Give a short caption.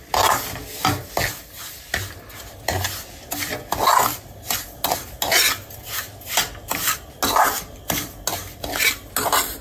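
A metal spatula stirring and scraping dry semolina (rava) as it roasts with ghee in a pan.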